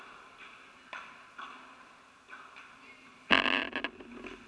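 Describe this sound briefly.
Padel rally: a ball struck by rackets and bouncing off the court and glass walls in an echoing indoor hall.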